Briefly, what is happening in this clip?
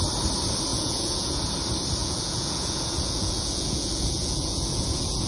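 Wind rushing over the microphone of a phone carried on a moving bicycle: a steady, rumbling hiss, mixed with road noise.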